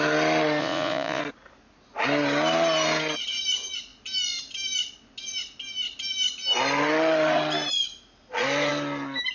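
Cow moose calling: five loud calls of about a second each, each holding a steady pitch, with small songbirds chirping in the gaps between them.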